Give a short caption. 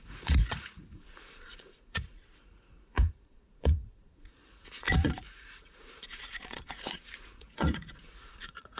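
Hatchet chopping and splitting firewood: about seventeen sharp chops at irregular intervals, some in quick pairs.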